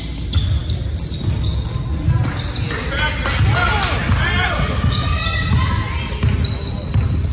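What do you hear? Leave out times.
A basketball bouncing on a hardwood gym floor during play, with many people's voices calling out in a large hall.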